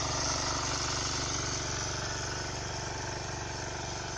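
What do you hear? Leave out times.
Small engine of a walk-behind power weeder running steadily under load as its rotary tines till the soil between crop rows.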